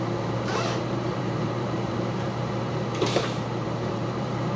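Steady low machine hum with an even fan-like hiss, and faint knocks about a second in and just after three seconds.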